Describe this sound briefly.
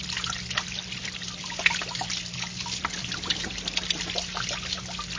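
Water from a small handmade rock waterfall trickling and splashing down a sculpted stone face into a shallow pool, a steady patter with many small irregular splashes. A faint low hum sits underneath.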